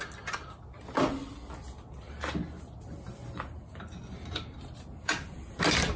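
Sharp metallic clinks and knocks of a hand tool working a stubborn bolt on an engine's accessory bracket, with fainter ticks between. The loudest clink comes about a second in, and two more come close together near the end.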